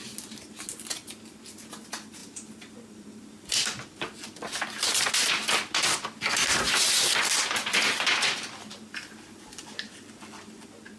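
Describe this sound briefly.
Paper rustling and crinkling as a roll of photo paper is handled and its wrapping pulled off.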